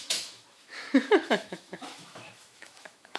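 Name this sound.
dog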